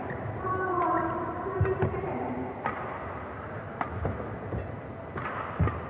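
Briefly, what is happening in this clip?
Badminton rally.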